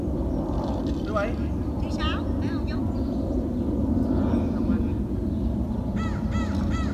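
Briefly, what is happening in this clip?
Outdoor tennis play: a racquet strikes the ball now and then with a sharp knock over a steady low rumble.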